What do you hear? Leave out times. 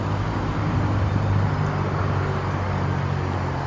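A vehicle engine running with a steady low hum.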